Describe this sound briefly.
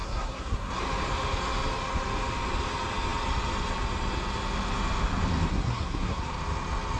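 Sur-Ron electric dirt bike's motor whining steadily while riding.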